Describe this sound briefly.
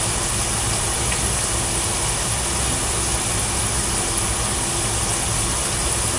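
Steady hiss of french fries deep-frying in hot oil in a pot over a gas burner, over a steady low hum.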